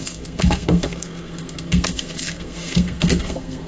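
Five light, sharp clicks and taps, spaced roughly a second apart, over a faint steady low hum.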